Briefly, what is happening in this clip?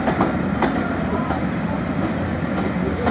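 Heritage passenger coaches rolling past on the rails: a steady rumble of wheels, with irregular sharp clicks and clanks as the bogies cross rail joints.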